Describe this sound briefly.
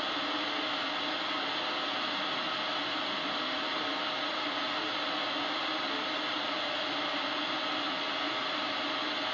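Epilog Mini 24 CO2 laser cutter running while it cuts 3 mm wood: a steady rushing hiss of moving air, with faint whining tones that change as the laser head travels over the sheet.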